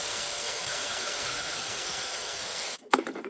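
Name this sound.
power tool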